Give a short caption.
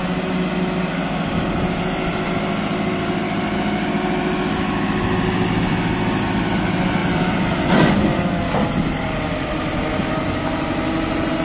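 JCB 540-170 telehandler's diesel engine running under hydraulic load as the boom comes down and retracts. The engine note rises slowly.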